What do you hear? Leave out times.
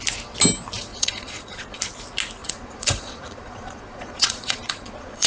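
A string of irregular, sharp clicks and taps as laptop display parts and the display cable connector are handled.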